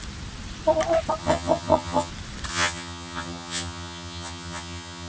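Hen clucking softly: a quick run of about seven short clucks about half a second in. Scattered faint clicks follow as the hen scratches and pecks in ash and gravel.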